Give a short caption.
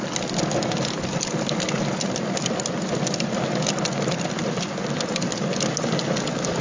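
Wood logs burning in a fireplace: a faint steady hiss of flames with scattered small crackles, and now and then a louder pop.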